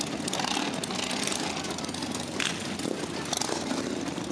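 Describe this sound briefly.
Several cruiser motorcycle engines idling and running together, a steady mixed rumble with no single engine standing out.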